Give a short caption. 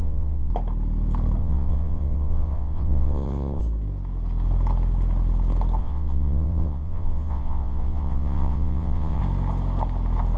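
Exhaust note of an Alfa Romeo Brera S 2.2's four-cylinder petrol engine, heard at the tailpipes through a stainless steel cat-back exhaust with the centre silencer removed and Prodrive back boxes, as the car is driven.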